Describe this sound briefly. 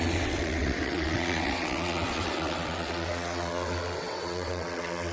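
Multirotor agricultural spray drone's propellers humming steadily in flight, a layered drone of even tones that gradually gets quieter.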